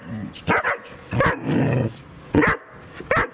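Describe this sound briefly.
German Shepherd puppy, four months old, barking.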